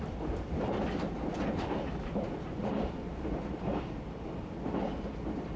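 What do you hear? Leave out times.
Running noise of a JR 381 series electric limited-express train heard inside the carriage: a steady rumble with many irregular sharp clacks of the wheels over rail joints.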